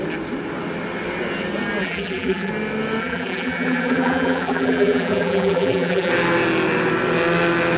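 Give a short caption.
Engines of a pack of small stock cars racing around a paved short oval, their pitch rising and falling as they accelerate and pass.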